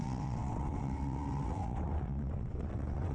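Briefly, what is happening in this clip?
Aprilia Tuono motorcycle engine heard from the rider's seat, accelerating hard through the gears: the revs climb several times and drop back at each shift or roll-off.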